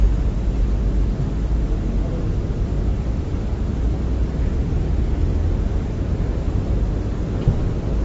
Berlin: Vermessungspunkt Friedel- / Pflügerstraße - Klangvermessung Kreuzkölln ::: 16.12.2010 ::: 01:17